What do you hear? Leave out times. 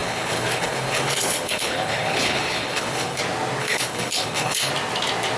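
Lock-bypass tools, a thin steel wire and a tension tool, scraping and clicking in the keyway of a Thirard Adria euro cylinder: a series of small, sharp metal clicks and light scrapes.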